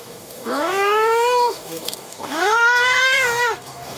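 A cat meowing: two long, drawn-out meows, each rising and then falling in pitch, the first starting just under a second in and the second about two and a half seconds in.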